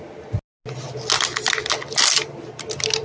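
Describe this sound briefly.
Paper towel rustling and scratching in short, irregular bursts as fingers shuffle gummy fruit snacks across it, over a faint steady hum.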